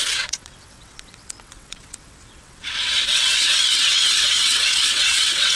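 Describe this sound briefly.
Hand-cranked dynamo wind-up light being wound: a geared whirring whine whose pitch wavers with the cranking.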